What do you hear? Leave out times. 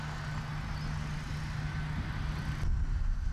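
Steady low hum and rumble outdoors.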